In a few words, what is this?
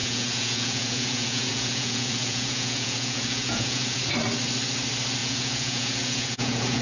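frying meat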